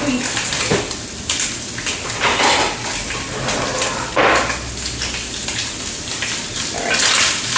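Kitchen drawer and utensils handled: scattered clinks and knocks, with one sharp knock, the loudest, just under halfway through. Near the end a spatula starts scraping and stirring diced Spam in a skillet.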